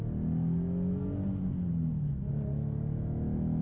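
Nissan 370Z Nismo's V6 heard from inside the cabin through a non-resonated Fast Intentions TDX cat-back exhaust with catalytic converters fitted, accelerating hard from a pull-away. The engine note climbs in pitch, drops about two seconds in as it changes gear, then climbs again.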